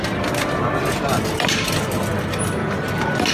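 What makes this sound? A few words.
procession float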